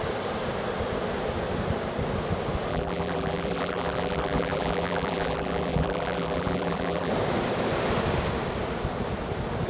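Heavy storm surf breaking and washing ashore in a steady rush of noise, with wind gusting on the microphone.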